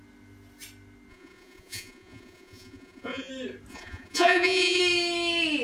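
A woman's voice holding sung notes: a short one about three seconds in, then a louder long one near the end that sags slightly in pitch as it stops. Before that, two light clicks over a faint steady hum.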